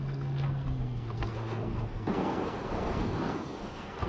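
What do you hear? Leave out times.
Wind buffeting the microphone over rushing sea water from a boat under way.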